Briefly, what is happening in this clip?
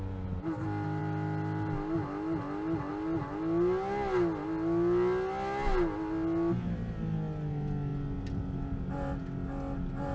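Porsche 718 Cayman GT4 RS's naturally aspirated flat-six pulling hard through the gears at full throttle, each upshift a brief dip in pitch before the note climbs again.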